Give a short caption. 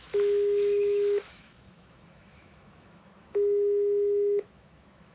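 Telephone ringback tone from a smartphone on speakerphone.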